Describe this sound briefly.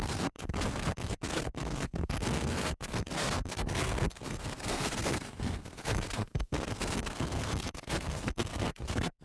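Loud wind noise on the microphone: a rough rushing noise strongest in the low end.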